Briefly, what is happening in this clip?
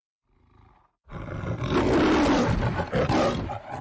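The MGM lion's trademark roar from the studio logo: a short low growl.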